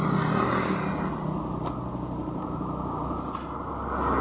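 Motor vehicle engine running steadily as a low rumble, growing louder near the end.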